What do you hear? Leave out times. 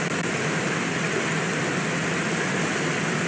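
Steady rush of a fast-flowing river running over rocks and rapids, an even, unbroken roar of water.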